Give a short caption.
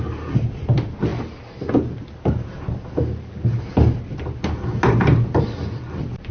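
Hand threading tools in use: irregular metallic clicks, knocks and scraping as a tap wrench and tap are handled and turned back and forth to cut a thread in metal.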